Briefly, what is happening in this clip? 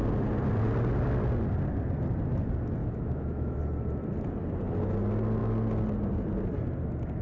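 Yamaha motorbike's engine running under way in city traffic, its note climbing and dropping several times as the throttle opens and closes, over steady road noise, with no wind noise.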